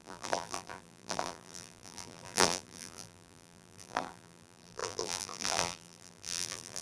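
A string of irregular soft rustles and light knocks from small parts or packaging being handled by hand, the sharpest knock a little under two and a half seconds in.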